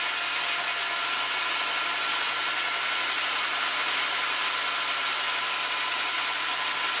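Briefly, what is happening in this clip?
Metal lathe turning a weld-built-up steel shaft with an insert taking a steady cut: an even machine hum and whine with cutting hiss, the lathe labouring under the cut.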